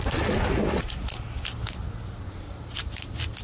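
Thumb-lever shifter of a prototype bicycle gearbox clicking as it is shifted down through the gears from 13th toward 1st with the bike standing still: a couple of separate sharp clicks, then a quick run of about four. A rustling noise comes first, in the opening second.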